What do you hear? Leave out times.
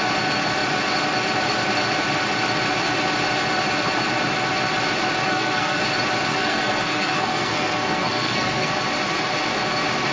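Metal lathe running, its spindle drive giving a steady whine, while a cutting tool turns down the outside of a brass sleeve.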